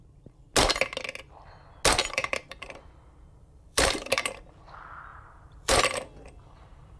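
Four suppressed gunshots from a 300 Blackout AR pistol with a 4.75-inch Mos-Tek barrel. They are fired one at a time, about one and a half to two seconds apart, each a sharp crack with a short trailing tail.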